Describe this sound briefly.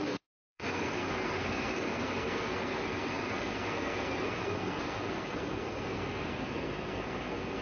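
Tea-processing machinery running with a loud, steady mechanical din and a faint steady tone running through it. The leaves are being ground into a paste.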